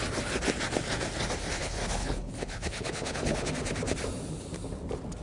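Leather cleaning brush scrubbing foaming leather cleaner into a cowhide leather suit: a rapid back-and-forth bristle scratching and rubbing that eases off about four seconds in.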